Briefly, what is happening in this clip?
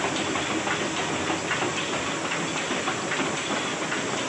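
Rota small offset printing press running.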